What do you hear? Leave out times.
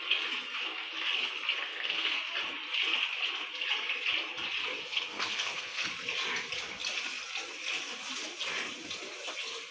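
Buffalo being milked by hand: streams of milk squirting into a metal pail with a steady hiss that swells and fades in rhythm with the hand strokes.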